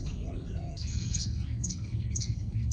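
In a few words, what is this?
bird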